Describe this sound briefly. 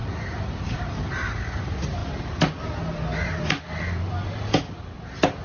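Heavy curved fish knife chopping through yellowfin tuna onto a thick wooden cutting board: a few sharp knocks at irregular intervals.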